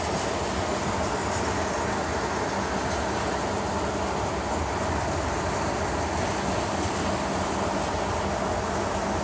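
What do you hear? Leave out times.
Union Pacific freight train's tank cars rolling past: a steady, continuous rumble of steel wheels on the rails.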